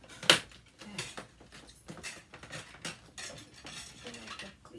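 Hard plastic dollhouse parts of a Frozen 2 Arendelle Castle playset knocking and clicking as they are handled and fitted together. One sharp loud click comes about half a second in, followed by a string of lighter taps and clatters.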